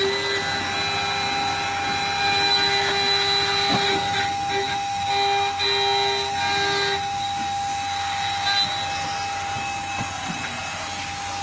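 CNC milling machine spindle running with an end mill cutting a metal bar: a steady whine of several tones over cutting noise. The lower hum breaks up about halfway through and fades out, while the higher tones carry on.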